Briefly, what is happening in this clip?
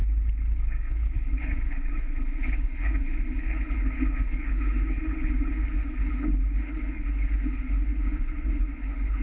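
Wind buffeting the microphone of a camera mounted on a sailing catamaran under way: a steady low rumble with water rushing along the hulls and a steady hum above it.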